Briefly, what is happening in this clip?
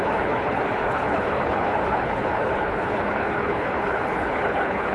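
A steady, loud motor-like drone with a noisy hiss.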